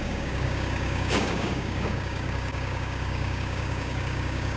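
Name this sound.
tractor engine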